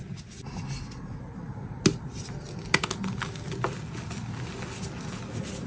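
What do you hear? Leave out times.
Hands crushing and squeezing blocks of gym chalk into loose powder: a steady soft crunching, broken by about six sharp cracks as pieces snap.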